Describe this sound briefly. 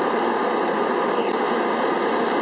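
A small engine running steadily at constant speed.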